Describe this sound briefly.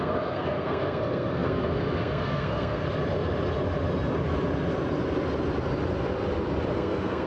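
Jet airliners on landing approach: a Boeing 747 freighter's four turbofan engines run with a steady, loud roar.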